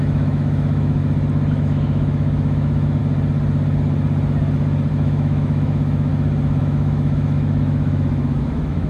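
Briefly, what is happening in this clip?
Class 150/2 diesel multiple unit's underfloor Cummins diesel engine, heard from inside the carriage, running with a steady, even note.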